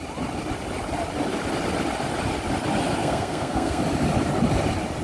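Wind buffeting the microphone in a steady low rumble, with the wash of small surf on a sandy beach beneath it.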